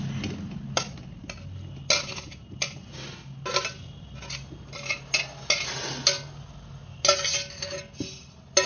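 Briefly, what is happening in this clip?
Steel bowl being tipped into a mesh sieve as syrup-soaked amla (Indian gooseberry) pieces slide out.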